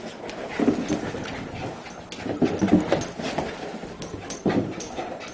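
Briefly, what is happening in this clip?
A dog running fast around a house.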